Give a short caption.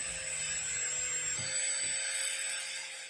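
Small rotary power tool with a buffing pad running with a steady high whine, with low scuffing as the pad works over the blue-paste-coated steel sword fitting.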